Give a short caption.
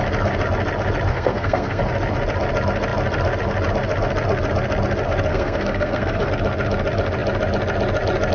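Motor-driven meat grinder running steadily with a steady hum while it grinds ice cream bars into a runny paste.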